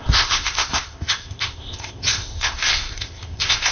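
Two 3x3 speedcubes being turned fast at the start of a timed solve: a rapid, irregular clatter of plastic clicks from the layers snapping round.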